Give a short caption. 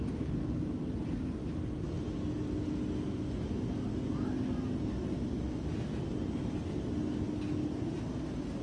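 Steady low rumble of a Eurotunnel shuttle train running through the Channel Tunnel, heard inside the carriage, with a steady hum running under it.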